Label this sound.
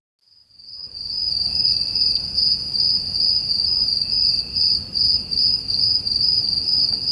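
cricket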